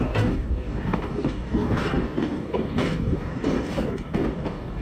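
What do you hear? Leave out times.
Heritage railroad passenger coaches rolling past, their wheels clicking over rail joints over a steady rumble.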